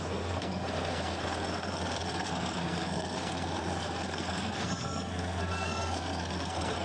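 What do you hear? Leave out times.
Takeuchi TL240 compact track loader's diesel engine running steadily as the machine drives and turns, with its backup alarm beeping in several spells as it reverses.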